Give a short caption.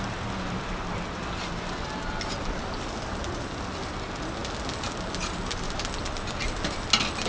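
Susu-bukkumi, millet pancakes, frying in oil on a flat steel griddle: a steady sizzle with scattered sharp clicks and scrapes of a metal spatula on the griddle.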